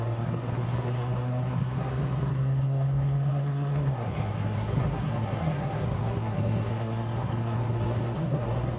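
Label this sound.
bus engine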